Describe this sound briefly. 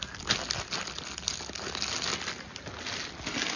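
Parcel packaging being torn open and crumpled by hand: irregular crinkling and rustling.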